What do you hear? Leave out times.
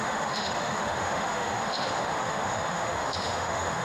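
Steady rushing background noise.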